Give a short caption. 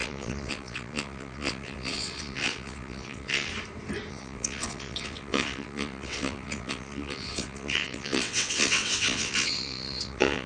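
A person chewing food close up, with faint scattered smacks and small clicks.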